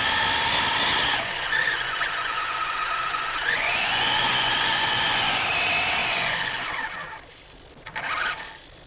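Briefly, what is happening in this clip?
A 1:24-scale micro RC car's brushless motor and geartrain whine, heard close up from a camera riding on the car. The pitch climbs and falls over and over as the throttle is worked.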